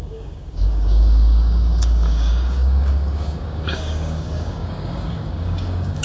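Road traffic passing close by: car engines and tyres make a low rumble that swells about half a second in and then eases off but goes on.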